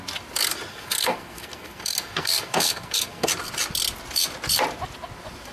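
Hand ratchet clicking in short, uneven runs of sharp clicks while loosening a worm-drive hose clamp on the rubber boot of a Ford 6.0L Power Stroke's intercooler pipe.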